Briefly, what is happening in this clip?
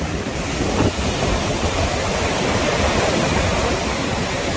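Rough, storm-stirred sea: surf breaking and washing up the beach in a steady rush.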